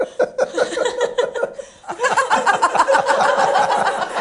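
People laughing: a run of quick laughs dies away about two seconds in, then louder laughter starts up again, including a woman's open, hearty laugh.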